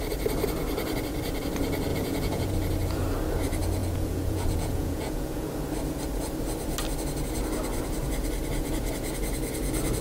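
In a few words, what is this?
colored pencil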